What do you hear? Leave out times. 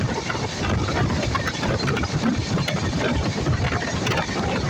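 Steady running noise of a train in motion heard from aboard at an open window, a dense rumble with faint clicks from the wheels and wind on the microphone.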